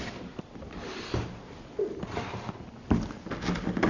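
Handling noise from chainsaw parts on a tabletop: scattered light knocks and clicks with faint rustling, the louder ones near the end as the loose saw chain is picked up.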